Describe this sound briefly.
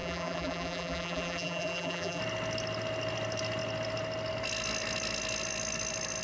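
Kearney & Trecker 2HL milling machine running with a steady whine while an end mill takes roughing cuts in a part.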